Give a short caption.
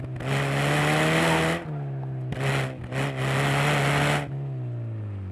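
Convertible sports car's engine revving up and dropping back repeatedly under hard driving, with tires squealing in a corner and rushes of wind noise.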